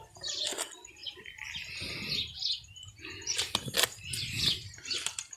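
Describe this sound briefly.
Small birds chirping, with many short clicks and knocks from close movement and handling.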